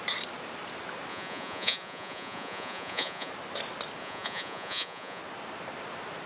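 Metal spoon clinking and scraping in a metal camp mug while eating: a few sparse clinks, the sharpest one about four and a half seconds in, with a short ring.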